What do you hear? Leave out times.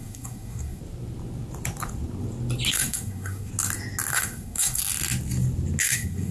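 Hands handling a fishing-line spooling stand and its spool of braided line: scattered small clicks, taps and rattles of plastic and metal parts.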